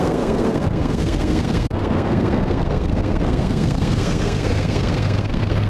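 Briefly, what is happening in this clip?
Yamaha Exciter jet boat running at speed, its engine drone steady under heavy wind buffeting on the microphone.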